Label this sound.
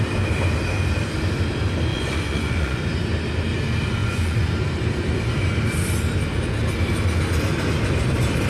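freight train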